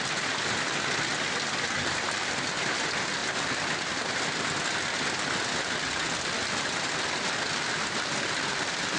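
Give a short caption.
Heavy rain pouring down on forest foliage, a dense, unbroken hiss with no let-up.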